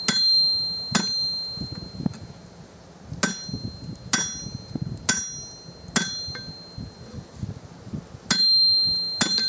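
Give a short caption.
Hand hammer striking a red-hot one-inch bar on an anvil, drawing it down.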